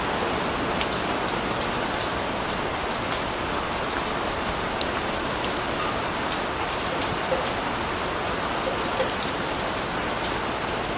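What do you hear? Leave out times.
Steady heavy rain falling on window glass, a constant hiss dotted with many small sharp drop ticks.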